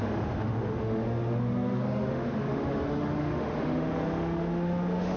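A sports car's engine running hard under acceleration, loud and steady, its note slowly climbing.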